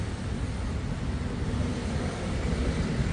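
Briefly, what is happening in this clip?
City road traffic passing: a steady wash of engine and tyre noise, with low wind rumble on the microphone.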